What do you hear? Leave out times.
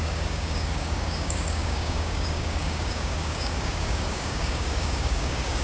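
Wind rustling through autumn trees.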